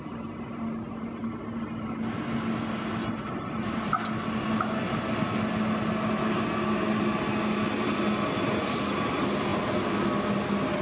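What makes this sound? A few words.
freight train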